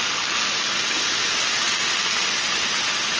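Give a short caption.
Raw chopped beef sizzling steadily on a hot Blackstone flat-top griddle set to high.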